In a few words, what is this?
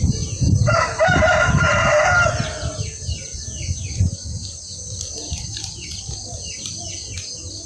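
rooster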